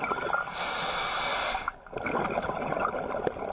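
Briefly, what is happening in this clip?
Diver breathing through a scuba regulator underwater.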